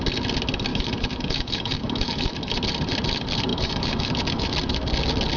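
Small homemade magnet motor running, its homemade paper-clip reed switch clicking in a fast, even stream as the rotor's magnets pass it.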